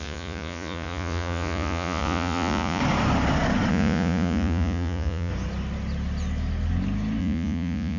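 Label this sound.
car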